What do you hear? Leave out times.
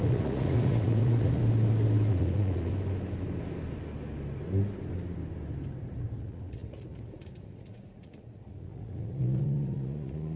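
Audi A3 with a muffler delete and performance resonator, heard from inside the cabin: the exhaust note climbs in pitch under acceleration, drops at two upshifts, holds steady at cruise.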